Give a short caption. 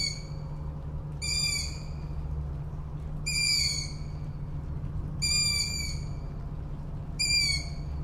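Tawny owl calling over and over.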